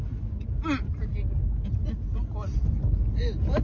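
Steady low rumble of a car driving, heard from inside the cabin, with short bursts of voice and laughter about a second in and near the end.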